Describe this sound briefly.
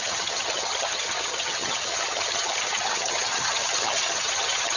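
Water streaming down through tree roots and splashing steadily into a pool of muddy floodwater.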